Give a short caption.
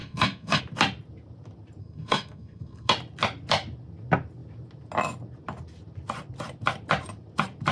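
Kitchen knife mincing a green onion on a wooden cutting board.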